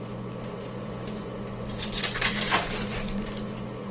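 Football trading cards and foil card packs being handled and flipped through by hand: soft rustling and light clicks, busiest from about two to three and a half seconds in.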